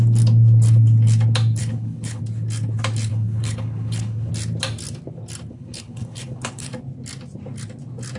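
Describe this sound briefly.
Ratchet on the crankshaft bolt turning a Coyote V8 over by hand to check the newly installed timing chains and gears.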